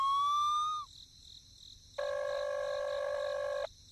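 A siren-like tone rising in pitch, cutting off about a second in, then a steady horn-like buzzing tone for about a second and a half.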